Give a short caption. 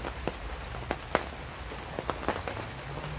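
Steady rain drumming on a tarp overhead.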